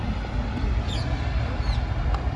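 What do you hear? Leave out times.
Outdoor background: a steady low rumble, with a few faint, short, high chirps that fall in pitch.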